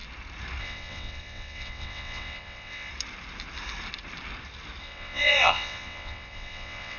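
Wind buffeting the microphone at the top of a sailboat's mast, a steady low rumble. A short voice call with a falling pitch comes about five and a half seconds in, and a spoken word starts at the very end.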